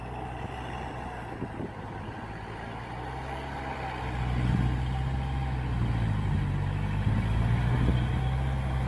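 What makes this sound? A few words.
tractor engine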